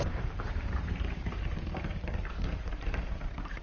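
Water from a hose spattering on a sailboat's deck and porthole glass: a steady patter like rain.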